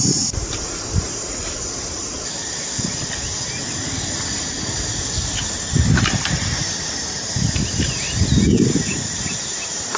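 Steady high-pitched insect chorus, with a couple of short, low rustling thumps about five and a half and eight and a half seconds in, the second the loudest.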